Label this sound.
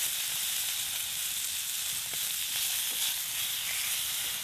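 sizzle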